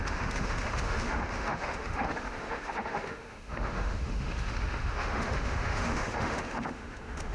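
Wind buffeting the microphone over crackling tyre noise from a mountain bike riding a rough trail. It eases briefly about three and a half seconds in and again near the end.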